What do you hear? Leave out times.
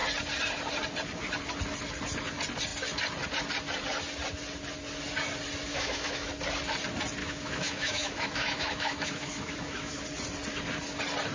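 Yamasu mini pressure washer running, its pump giving a steady hum under the hiss of the water jet spraying onto the motorbike, the hiss swelling and fading as the spray moves.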